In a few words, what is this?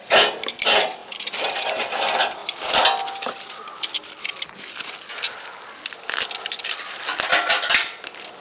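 metal clinking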